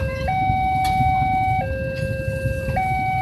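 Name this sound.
level crossing alarm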